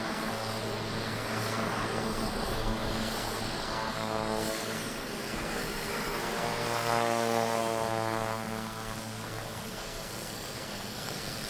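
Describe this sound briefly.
Grob G120TP's Rolls-Royce 250 turboprop and propeller running at taxi power, a steady propeller drone.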